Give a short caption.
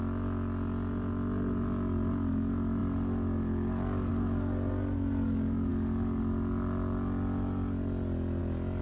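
ATV engine running steadily at an even speed, its pitch wavering only slightly.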